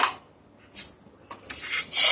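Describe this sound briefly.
Kitchen handling sounds as crisp fried mathri are moved onto a serving plate: a few short clicks and rustles.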